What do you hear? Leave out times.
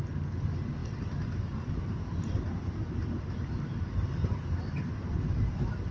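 Engine and road noise of a moving vehicle heard from inside the cabin: a steady low drone that swells a couple of times over a haze of tyre and traffic noise.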